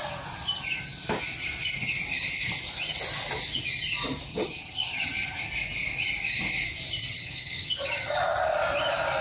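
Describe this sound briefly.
Night insects, crickets among them, chirring steadily with repeated short high chirps.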